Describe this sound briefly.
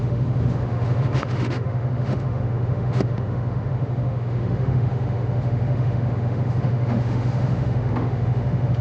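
Steady low machine hum, with scattered knocks and clatter of raw beef ribs and a plastic scoop being handled in stainless steel pans.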